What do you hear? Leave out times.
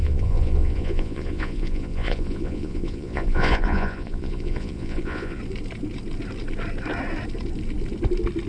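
Muffled underwater sound picked up through a waterproof camera housing during a night freedive: low rushing of water over the housing, with many scattered small clicks and knocks.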